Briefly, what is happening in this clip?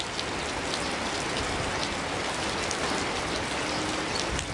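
Steady rain falling on a garden and dripping off a roof edge: a dense, even patter with many individual drop ticks.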